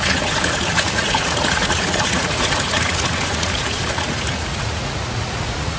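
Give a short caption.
Outdoor ambience: a steady rushing noise with a low rumble under it, and bird chirps now and then in quick runs of three or four.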